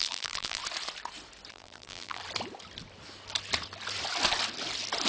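A dog splashing and thrashing in pool water as it lunges at a pool brush: a big splash right at the start, then repeated splashing and sloshing.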